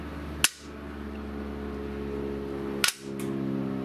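Two sharp clicks, a little over two seconds apart: small round magnets snapping onto a 3 mm plywood board, pulled down by magnets underneath it on the laser cutter's steel bed, to hold the board flat. A steady low machine hum runs underneath.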